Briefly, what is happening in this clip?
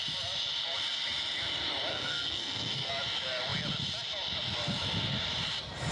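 Aero L-39 Albatros jet trainers flying overhead: continuous jet engine noise with a high whine.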